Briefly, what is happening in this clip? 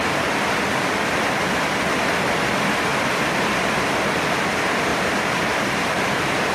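Heavy rain falling, a steady, even hiss that does not change.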